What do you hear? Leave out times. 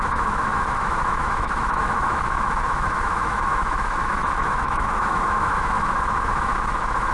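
Steady road and tyre noise of a car cruising on an asphalt highway at about 80 km/h, heard from inside the cabin as an even, unbroken hiss with a low rumble beneath.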